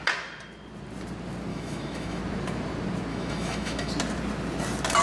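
A metal baking pan being handled on a countertop: two sharp knocks at the start, faint handling and rubbing as olive oil is spread across its bottom, and a metallic clank near the end, over a steady low kitchen hum.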